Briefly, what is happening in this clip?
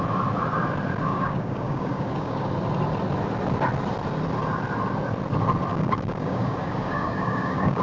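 Car cabin noise while driving at speed: steady engine and tyre-on-road noise heard from inside the car.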